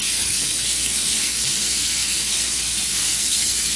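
A steady, even hiss over a constant low hum, with a couple of faint ticks near the end.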